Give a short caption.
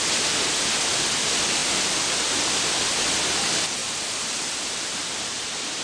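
Waterfall's falling water rushing steadily.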